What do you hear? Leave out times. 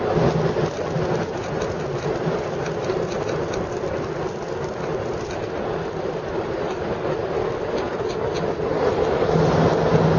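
Steady rumbling roar of jet airliner engines.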